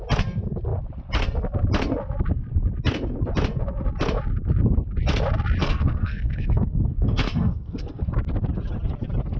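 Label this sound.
gun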